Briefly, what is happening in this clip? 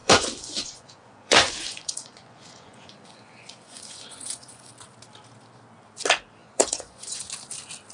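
Concrete sidewalk being broken up by hand with a sledgehammer and crowbar. Sharp cracking strikes on concrete.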